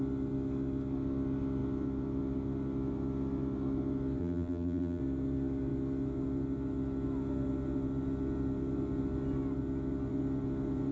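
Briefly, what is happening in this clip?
Steady jet engine and airflow drone heard inside the cabin of a Boeing 757-300 in flight, a constant loud hum.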